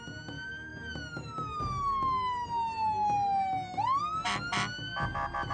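Police car siren wailing: the tone climbs quickly, slides slowly down over about three seconds, then climbs again and starts to fall near the end.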